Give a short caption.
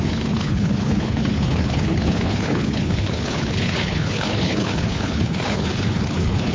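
Loud, continuous car engine running at high revs.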